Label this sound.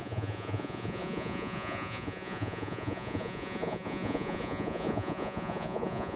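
motorcycle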